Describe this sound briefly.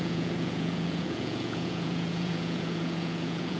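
Ride-on lawn mower's engine running steadily while mowing.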